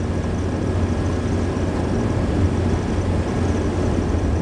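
Steady road and engine noise inside a 22-foot motorhome cruising at highway speed: an even, unchanging low drone.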